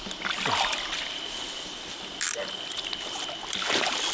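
Water splashing and sloshing as a landed carp moves in a landing net at the water's edge and the net is lifted, with one short, sharp splash about halfway through.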